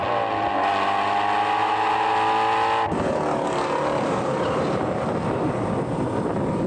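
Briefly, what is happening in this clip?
Ford Mustang Shelby GT350 flat-plane-crank V8s at hard throttle on a race track, the engine note climbing and dropping through upshifts and lifts as the cars lap and pass. The sound jumps abruptly a few times, between separately recorded passes.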